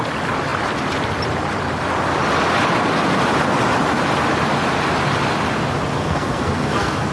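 Steady rushing noise, like surf or wind, that swells for a couple of seconds about two and a half seconds in and then settles back.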